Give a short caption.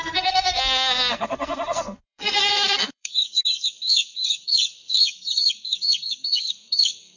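A run of different animal calls cut one after another.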